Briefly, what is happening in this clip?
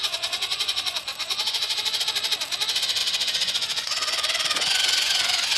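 The electric motor and gearbox of a WPL C24 1/16-scale RC pickup, whining and rattling as it drives loaded with rocks.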